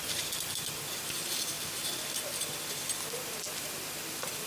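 A few faint, irregular clicks of glass seed beads and 0.4 mm wire as a beaded loop is twisted by hand.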